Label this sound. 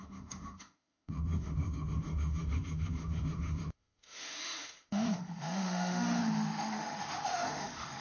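metal file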